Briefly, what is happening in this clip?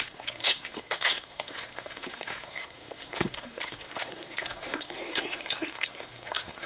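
Two people chewing and biting into tandoori chicken, with irregular sharp smacks and clicks of mouth sounds, plus the odd tear of meat by hand.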